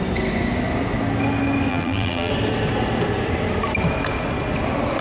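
Badminton rally: sharp cracks of racket strings striking the shuttlecock, a few about four seconds in and the loudest just before the end, over the steady background noise of a large sports hall.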